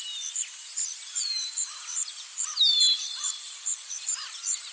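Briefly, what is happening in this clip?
Ambient forest recording.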